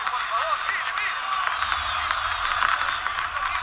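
Football stadium crowd cheering and shouting, a steady din of many voices at once with short shrill calls rising and falling through it.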